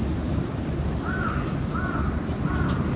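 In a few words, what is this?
crow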